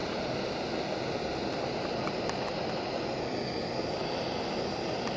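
MAP-gas hand torch on a Bernzomatic cylinder, its flame burning with a steady hiss as it preheats aluminum for brazing.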